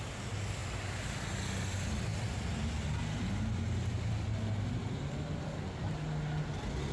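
City street traffic: a motor vehicle's engine running close by with a low, steady hum, slowly getting a little louder toward the middle.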